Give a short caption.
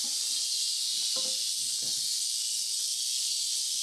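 Western diamondback rattlesnake rattling continuously, a steady, even, high-pitched buzz that never lets up. Faint scattered knocks sit underneath it.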